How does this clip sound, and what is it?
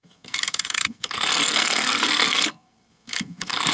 old phone
telephone, scheibe, old, hang-up, ring, appliance, dial, telefon, technica